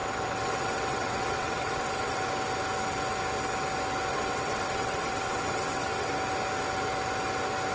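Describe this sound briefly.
16mm film projector running: a steady mechanical whir and hiss with a constant high hum, unchanging throughout.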